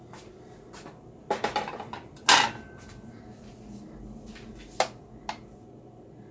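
A dinner plate clattering against other dishes, then set down with a sharp clink that rings briefly, followed by two lighter clicks.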